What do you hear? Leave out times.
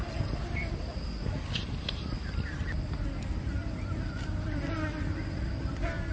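Insects buzzing and chirping over a steady high-pitched hum, with a few sharp clicks.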